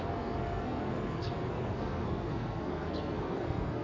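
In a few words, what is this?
bell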